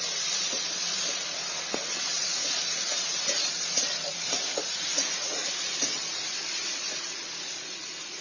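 Potatoes, pirrah and snails frying in mustard oil in a steel kadai over a wood fire: a steady sizzling hiss, with scattered light clicks as a spatula stirs them.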